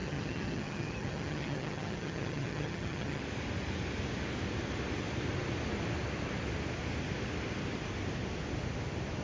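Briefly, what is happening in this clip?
Steady rushing noise of ocean surf and wind, unbroken and even throughout.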